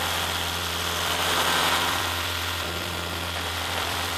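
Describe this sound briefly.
Small aircraft engine running steadily in flight.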